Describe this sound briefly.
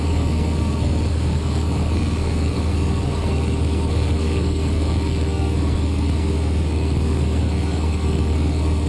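Single-engine Piper's piston engine and propeller droning steadily, heard inside the cabin.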